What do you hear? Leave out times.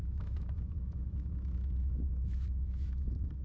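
A boat's engine running steadily with a low, even drone, with a few faint clicks over it.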